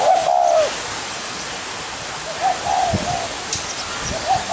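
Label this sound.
dove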